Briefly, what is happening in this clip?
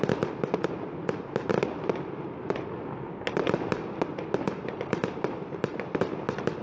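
Aerial fireworks display.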